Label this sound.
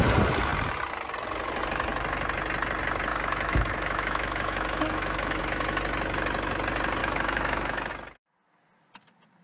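diesel engine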